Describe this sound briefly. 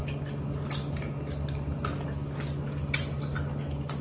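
Scattered small wet clicks and smacks of a baby macaque licking and sucking on a lollipop, a dozen or so irregularly spaced, over a steady low hum.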